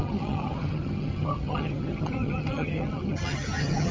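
People laughing in short bursts of rhythmic 'ha-ha' pulses, over a low rumble of wind on the microphone. Near the end the background changes abruptly and the rumble grows louder.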